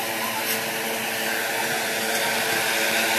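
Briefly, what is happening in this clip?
A motor humming steadily, growing louder.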